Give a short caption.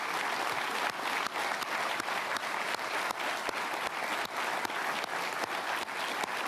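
Audience applauding, a long, steady round of clapping.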